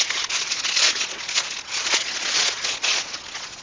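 Paper or plastic wrapping crinkling and rustling unevenly as it is handled while the next lace trim is taken out.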